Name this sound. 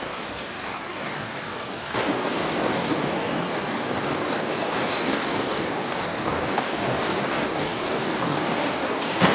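frying pan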